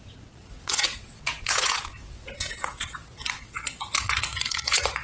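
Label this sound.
paper and plastic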